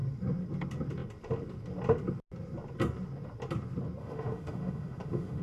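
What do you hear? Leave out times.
Sewer inspection camera's push cable being fed into a drain line: irregular clicks and knocks over a low rumble as the cable rubs and rattles along.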